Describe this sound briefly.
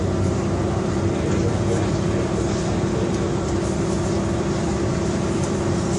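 Detroit Diesel Series 50 diesel engine and Allison automatic transmission of a 2002 New Flyer D40LF transit bus, heard from inside the passenger cabin while under way. The engine note holds steady for a long stretch.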